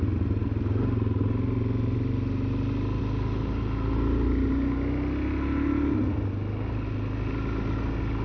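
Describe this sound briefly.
Suzuki DR-Z400SM's single-cylinder four-stroke engine running as the bike is ridden.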